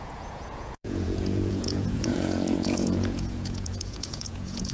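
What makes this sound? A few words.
vehicle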